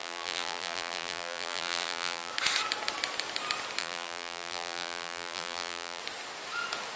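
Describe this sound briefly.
Small plastic keys of a Spice Stellar Mi-285 phone's QWERTY keypad clicking under a thumb while typing: scattered single clicks.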